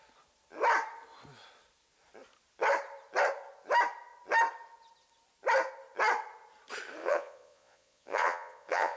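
Hunting dog barking over and over, in runs of two or three barks with short pauses between, baying at a sable it has treed.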